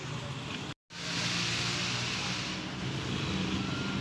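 Slow, congested road traffic heard up close: motorcycle and car engines running at low speed, with a steady engine hum and a hissing rush for a couple of seconds. About a second in, the sound cuts out completely for a moment.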